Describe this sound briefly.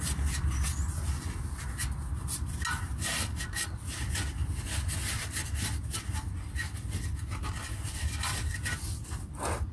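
Shop rag rubbing and wiping around a car's oil pan drain opening.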